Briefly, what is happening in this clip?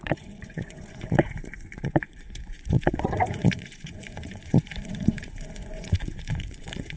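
Water sloshing and gurgling around the camera, with many irregular knocks and thumps.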